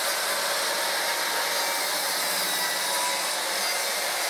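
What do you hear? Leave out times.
Hand-held circular saw running steadily while it cuts across a wooden board.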